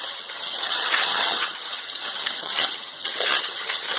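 Plastic bags crinkling and rustling irregularly as they are handled and opened by hand.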